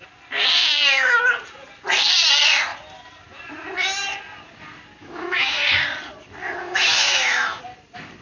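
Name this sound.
cat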